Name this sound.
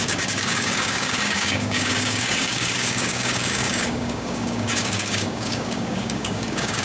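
charcoal drawing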